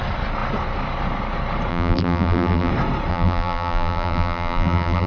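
Honda Foreman 520 ATV's single-cylinder engine running steadily under way, with road and wind noise, a little louder from about two seconds in. A brief high tick about two seconds in.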